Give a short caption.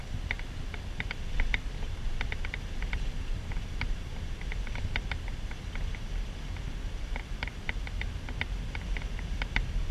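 Cabin noise of a van driving: a steady low engine and road rumble.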